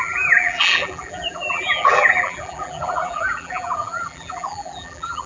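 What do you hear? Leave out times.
Birds chirping and calling in short repeated notes throughout, with a few sharp knocks.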